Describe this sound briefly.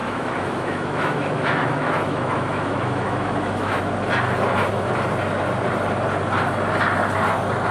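Steady drone of machinery at a cement paver-block works, with a constant low hum, and frequent knocks and clatter of plastic moulds and concrete blocks being handled.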